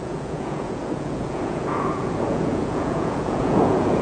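Steady rumbling background noise and hiss with no distinct events.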